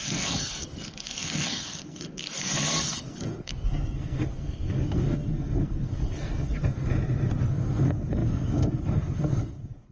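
Small rowboat crossing a river: wind rumbling on the microphone, with a hiss of water and scattered knocks from the boat in the first few seconds. The rumble grows heavy and steady from about four seconds in, then cuts off abruptly near the end.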